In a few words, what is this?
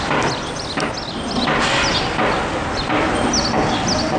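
knocking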